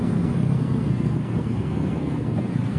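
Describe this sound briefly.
Motorcycle in motion through traffic: steady low engine and road noise, with wind rushing over the microphone.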